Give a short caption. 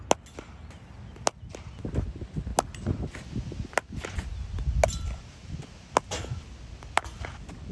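Cricket bat and ball in net batting practice.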